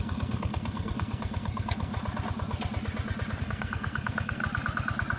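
Yanmar walk-behind hand tractor's single-cylinder diesel engine running with a fast, even beat while it pulls a plough through hard paddy soil. The beat grows louder and more rattly about three and a half seconds in.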